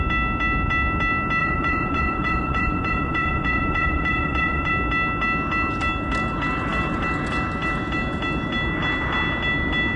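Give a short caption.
Railway level-crossing warning bell ringing steadily while the crossing is active, over a steady low rumble.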